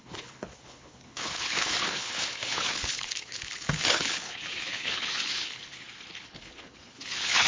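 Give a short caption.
Hands unpacking cardboard delivery boxes: cardboard scraping and knocking, bubble-wrap packing crinkling, and items set down with sharp knocks, all in an irregular run of rustles and thuds.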